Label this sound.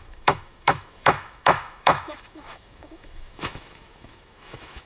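machete chopping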